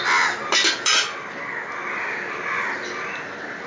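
Stainless steel plates and bowl clinking against each other, with two sharp clinks about a second in.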